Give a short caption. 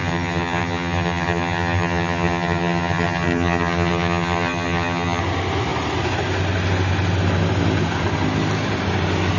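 Rice combine harvester's diesel engine running steadily as the machine cuts and threshes rice, a constant low drone over a mechanical rush of noise.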